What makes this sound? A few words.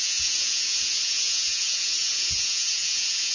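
pressure cooker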